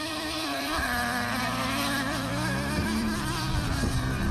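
Nitro RC truck's small glow-fuel engine running and revving, its pitch wavering and rising as the throttle is worked.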